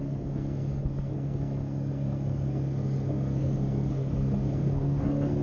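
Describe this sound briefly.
Suzuki DF20A two-cylinder four-stroke outboard running steadily, pushing a small aluminium boat through the water.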